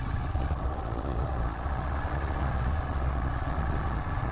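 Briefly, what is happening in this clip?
Royal Enfield Himalayan's single-cylinder engine running steadily under way, heard through a chest-mounted action camera's built-in microphone.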